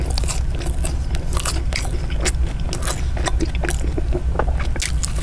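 Close-miked chewing of pizza crust: wet chewing with many small crunches, another bite of crust taken near the middle and a louder crunch about five seconds in.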